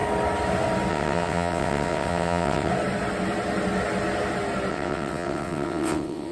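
Ridgid oscillating spindle/belt sander running with no workpiece on it: a steady motor hum. About six seconds in, its switch clicks off and the hum falls in pitch as the motor spins down.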